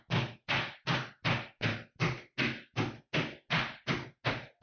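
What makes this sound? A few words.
footsteps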